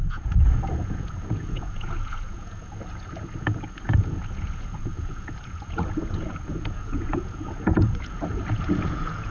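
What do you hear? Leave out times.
Choppy water splashing and slapping against a sea kayak's hull as it is paddled, with uneven low gusts of wind buffeting the microphone.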